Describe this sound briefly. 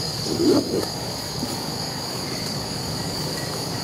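Forest insects making a steady high-pitched drone, with a few faint short chirps.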